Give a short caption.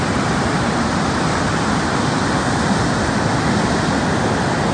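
Heavy surf, waves of about 1.2 to 1.5 metres breaking continuously on a sandy beach: a steady, unbroken rush of wave noise.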